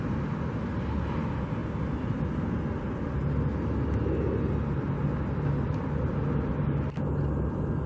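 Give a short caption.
Steady outdoor rumble of traffic and machinery.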